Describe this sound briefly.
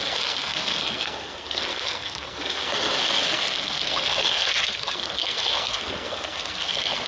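Small lake waves washing in over a shore of rounded pebbles.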